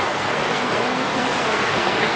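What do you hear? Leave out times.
A large fountain's water jets and cascades splashing steadily into its pool, with faint chatter of people in the background.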